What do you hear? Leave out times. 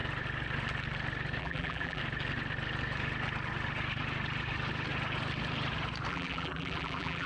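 A motor running steadily at constant speed: an even low drone with a steady high whine above it, unchanging throughout.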